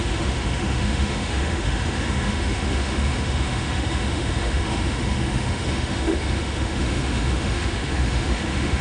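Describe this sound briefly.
Steady drone of commercial kitchen machinery: a constant, even rush with several steady hums underneath, unchanging throughout.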